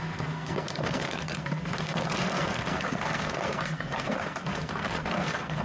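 Paper flour sack rustling, with many small crackles, as flour is poured out of it into a large steel mixer bowl, over a steady low hum.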